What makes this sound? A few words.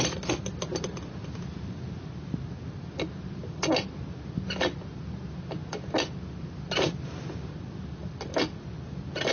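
mechanical bank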